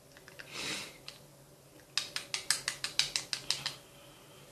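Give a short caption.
Makeup items being handled: two quick runs of light clicking taps.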